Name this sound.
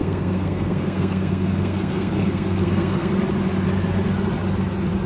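combine harvester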